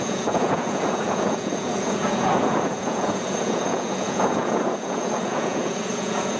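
Steady machinery drone with a thin, constant high whine above it, the running noise of a ferry's engines and ventilation fans heard from its deck.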